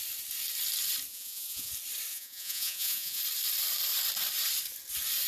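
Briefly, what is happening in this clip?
Cut hay rustling as it is pushed and packed by hand into a small wooden box baler, the rustle coming and going unevenly.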